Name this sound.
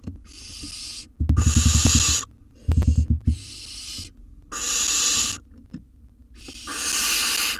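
barn owl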